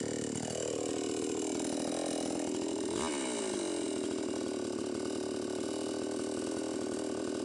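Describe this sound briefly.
Two-stroke gasoline chainsaw running continuously.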